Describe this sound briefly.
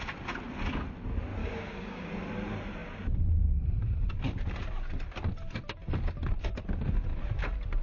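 Car sounds: a noisy street stretch with a few knocks.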